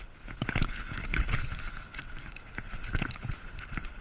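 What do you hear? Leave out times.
BMX bike rattling over a rough dirt and gravel track: the tyres crunch and the bike clatters with many uneven sharp knocks, over a steady high whine.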